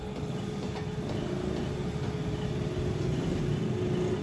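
Workshop machine running steadily, spinning an engine crankshaft mounted between its centres, with a constant hum over a low rumble.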